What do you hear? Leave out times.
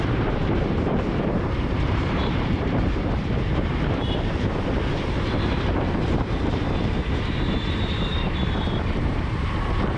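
Steady wind rush and low road rumble of a moving motorcycle, heard through a helmet-mounted GoPro Hero12's microphone.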